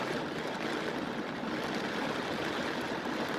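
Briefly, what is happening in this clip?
Heavy rain and strong gusting wind of a storm.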